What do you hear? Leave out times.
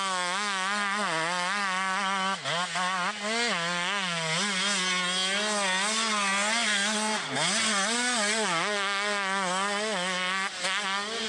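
Enduro dirt bike engines revving hard through deep sand, their pitch swinging rapidly up and down as the throttle is worked, one bike after another.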